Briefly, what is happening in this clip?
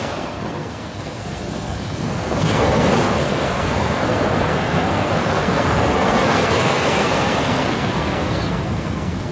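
Small waves breaking and washing up a sandy beach.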